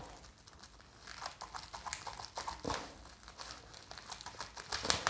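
Plastic bubble-wrap packaging crinkling as it is handled, in irregular crackles, loudest about two and a half seconds in and again about four and a half seconds in.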